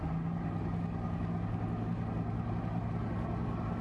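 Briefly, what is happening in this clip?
Motorboat engine running steadily as the boat travels: a low, even engine hum under a constant rushing noise.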